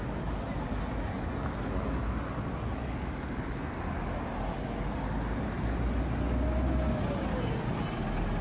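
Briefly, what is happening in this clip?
Steady city road traffic: cars and buses running past, with engine rumble and tyre noise.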